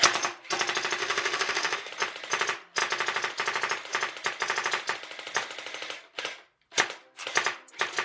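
CosmoX electric gel blaster firing fully automatic at a fast rate as its magazine is emptied. It fires two long bursts of rapid shots, with a brief pause near the middle, then several short bursts near the end.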